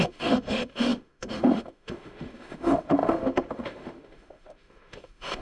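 Flat hoof rasp filing a horse's hoof in short back-and-forth strokes. They come in bursts: about four quick strokes at the start, more after a pause, softer scraping in the middle and a couple more near the end.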